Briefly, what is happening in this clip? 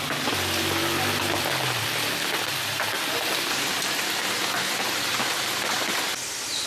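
Steady hiss of rain and sizzling frying oil, broken by scattered sharp clicks and clinks.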